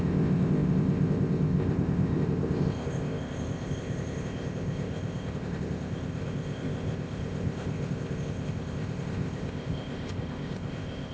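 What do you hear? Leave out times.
ATR 42-600's Pratt & Whitney PW127 turboprop engines and propellers running steadily while the aircraft taxis, a low drone heard inside the cabin.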